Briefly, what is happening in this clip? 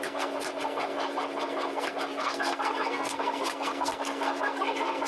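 Motor-driven power hammer pounding a red-hot steel hammer-head blank on the anvil.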